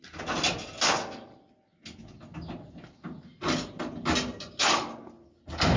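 Steel tailgate of a pickup truck being unlatched and let down: a run of sharp metal clanks and knocks, the heaviest about five and a half seconds in as the tailgate drops open on its chains.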